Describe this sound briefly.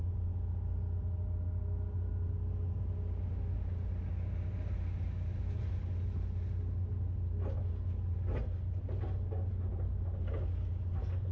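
Hitachi ZX210F-5G hydraulic excavator's diesel engine running steadily as heard from inside the operator's cab.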